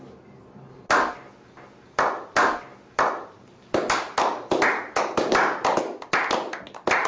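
A slow clap from a small group: single hand claps spaced about a second apart that quicken into steady applause about three and a half seconds in.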